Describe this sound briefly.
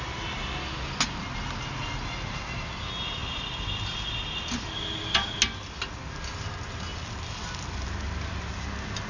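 A dosa sizzling on a flat griddle (tawa).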